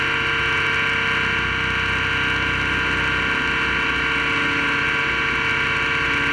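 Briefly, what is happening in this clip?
Align T-Rex 600E electric RC helicopter in flight, heard from its own onboard camera: the motor, drive gears and rotor make a loud, steady whine of several pitches that holds level throughout.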